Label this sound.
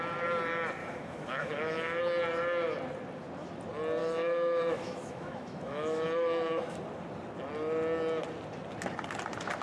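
calf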